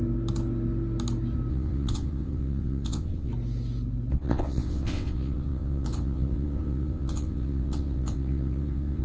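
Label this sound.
computer clicks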